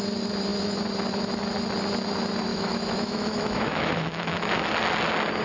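Electric motors and propellers of a 450-size quadcopter humming at a steady pitch, with wind rushing over the onboard camera. About four seconds in the rush of air grows louder and the motor tone dips briefly in pitch, a throttle change.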